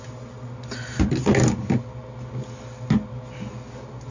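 Handling noise at the microphone: a cluster of knocks and rubbing about a second in, then a single short knock about three seconds in, over a low steady hum.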